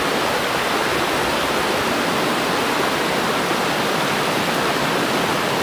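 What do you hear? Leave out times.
Shallow river rapids rushing over a rocky bed: a steady, unbroken rush of water.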